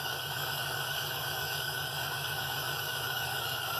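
Supercharged, carbureted engine of a Chevy one-ton truck idling steadily with an even low pulse, while its idle mixture screws are being set for the highest vacuum.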